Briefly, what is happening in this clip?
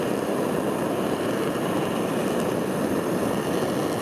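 Korean launch vehicle's 75-tonne-class kerosene and liquid-oxygen rocket engine firing on its test stand, a loud, steady roar that has just begun at ignition and holds without a break.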